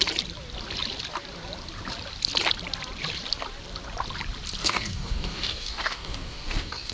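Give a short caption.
Kayak paddling: the double-bladed paddle dips in at a steady stroke rhythm.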